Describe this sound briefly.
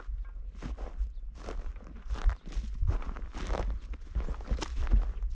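Footsteps on dry grass and dirt at a steady walking pace.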